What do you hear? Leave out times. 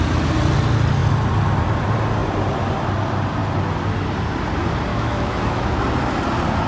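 Street traffic passing: car and pickup engines and tyre noise, steady, swelling slightly as vehicles go by.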